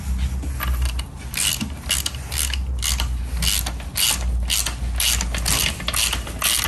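Hand ratchet clicking in quick, regular strokes, about three a second and louder in the second half, as a crankshaft bearing cap bolt is slowly tightened by hand on a John Deere engine block, the bolt drawing the cap into line.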